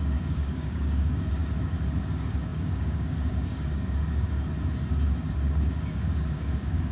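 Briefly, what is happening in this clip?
Steady low background rumble with no clear rises or breaks.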